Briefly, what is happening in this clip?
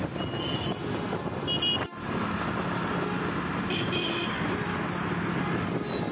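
Steady road noise heard from the rider's seat of a moving motorcycle in city traffic: engine, tyres and rushing air.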